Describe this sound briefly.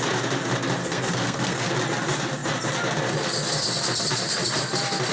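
Frame drums beaten in a fast, steady, continuous clatter, accompanying a ritual dance.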